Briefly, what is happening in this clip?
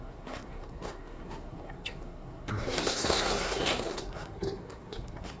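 Close-up eating sounds: a person biting, crunching and chewing food.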